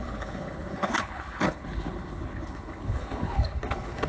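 Skateboard clacking sharply against concrete three times about a second in, the last hit the loudest, with a low rumble of wheels rolling on concrete.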